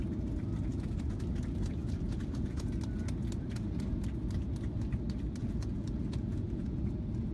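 Cabin noise of a Boeing 737-800 rolling out on the runway after landing, with its spoilers up: a steady low rumble with many quick, irregular clicks and rattles over it.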